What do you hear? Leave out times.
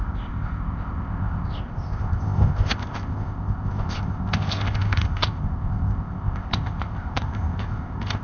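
Scattered sharp clicks and taps over a low steady rumble.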